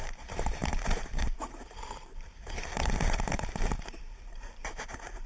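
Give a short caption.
Staffordshire bull terrier mouthing and nosing at a GoPro camera: irregular knocks and scrapes of teeth and snout against the housing, in several short clusters with quieter gaps between.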